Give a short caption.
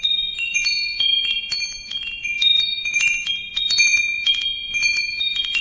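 Wind chimes tinkling: many high ringing notes at a handful of pitches, struck at random and overlapping, with no steady beat.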